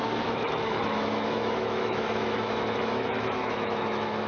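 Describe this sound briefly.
Volvo wheel loader with a front-mounted snow blower running steadily while it blows snow into a dump trailer: a constant diesel drone with a steady tone over the rush of the blower.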